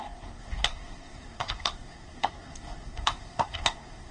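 Computer keyboard and mouse clicking: about eight short, irregular clicks as keys and buttons are pressed.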